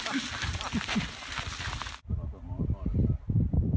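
Outdoor hiss, such as wind on a phone microphone, with indistinct voices; about two seconds in the hiss cuts off abruptly, leaving a duller low rumble and muffled talk.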